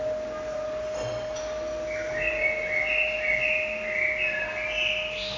Husemannstraße, Berlin, Germany - first backyard
Backyard, day, vacuum cleaner, birds, people, children